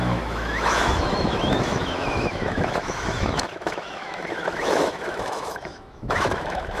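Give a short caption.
A Team Associated RC10B4.2 electric RC buggy pulls away and drives hard, its motor and gearing whining up and down in pitch as it speeds up and slows, over tyre and chassis rattle on rough tarmac, heard from a camera on its body shell.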